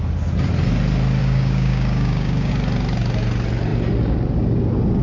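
Small go-kart engine running, growing louder and revving higher about a second in, then holding steady as the hiss eases near the end.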